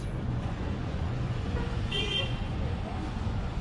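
City street traffic passing close by: a steady rumble of engines. A brief high-pitched horn toot comes about two seconds in.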